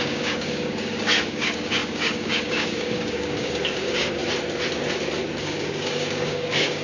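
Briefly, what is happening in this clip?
Dairy milking-parlour machinery running: a steady hum from the vacuum pump and milking system, with groups of sharp clicks and metal clatter from the pulsators and the clusters and gates being handled.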